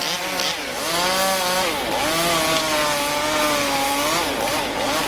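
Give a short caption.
Two-stroke chainsaw cutting in the tree, revved in short runs with its pitch dipping under load and climbing back again and again.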